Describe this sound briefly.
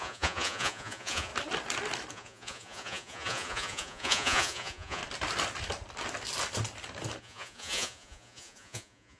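Clear plastic packaging bag crinkling and rustling as a part is worked out of it by hand.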